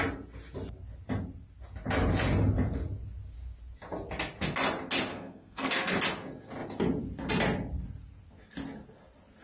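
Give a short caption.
Sheet-metal back cover of a Maytag electric clothes dryer being handled and lined up against the cabinet: a series of irregular metal rattles and bumps.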